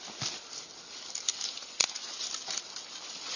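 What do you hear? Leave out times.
Dry twigs and forest litter rustling, with scattered small crackles and clicks.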